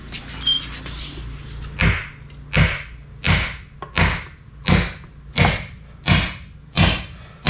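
A hammer driving a concrete anchor through a wooden wall plate into a fresh concrete slab: one knock, then after about two seconds a steady run of about nine evenly spaced blows, a little under one and a half a second, each with a short metallic ring. The anchor is going in easily in the days-old concrete.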